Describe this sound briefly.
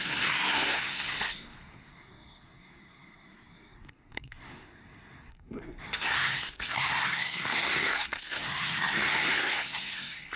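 Water rushing and splashing around a camera towed underwater behind a trolling boat, in irregular loud surges with quieter stretches between them.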